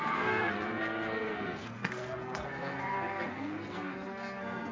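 Several cattle mooing, long arching calls at different pitches overlapping one after another.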